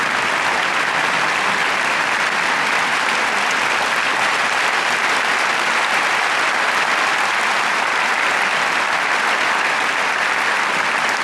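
Audience applauding steadily, a dense, even clapping that eases slightly near the end.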